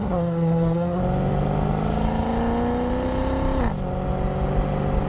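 Maserati Quattroporte's naturally aspirated Ferrari-derived V8, heard close at the exhaust tailpipe under acceleration: the engine note climbs steadily in pitch, drops suddenly at a gear change about three and a half seconds in, then runs on evenly.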